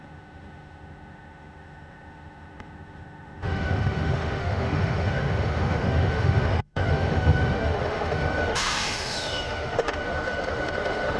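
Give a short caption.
Diesel locomotive engines idling steadily beside the track.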